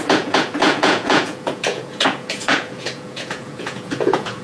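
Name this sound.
dishes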